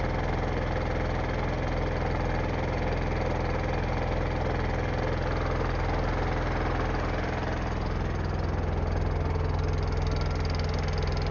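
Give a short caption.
A small wooden boat's engine running steadily under way, with water noise.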